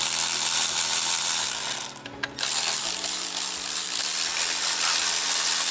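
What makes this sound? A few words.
air tool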